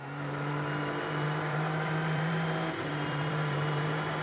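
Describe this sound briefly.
An engine drone holding a steady pitch after a brief silence.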